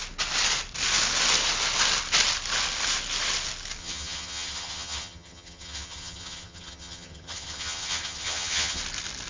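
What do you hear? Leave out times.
Plastic baking bag crinkling and rustling as the potatoes and meat inside are shaken and worked by hand to mix them.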